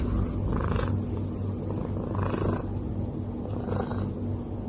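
A cat purring: a faint, steady low rumble that swells and eases about every second and a half with its breathing.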